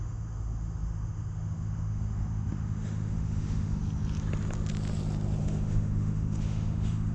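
A steady low mechanical hum of several held pitches. From about two and a half seconds in, short clicks and rustles of handling the fish and scale are heard.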